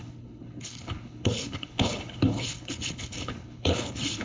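Hand ink brayer rolled back and forth over an inked paper stencil: a sticky hiss, broken by four sharp clicks.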